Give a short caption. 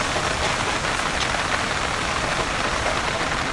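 Steady rain falling, an even hiss with a few sharp ticks scattered through it.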